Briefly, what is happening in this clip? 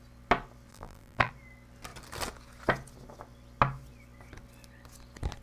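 Oracle cards being handled and shuffled by hand.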